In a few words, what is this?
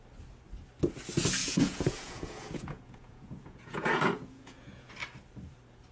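cardboard box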